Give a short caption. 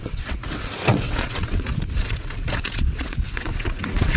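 Close-up rustling and crinkling handling noise, with irregular small clicks, as a soft-plastic paddle tail bait is worked off a fishing hook, over a steady low rumble.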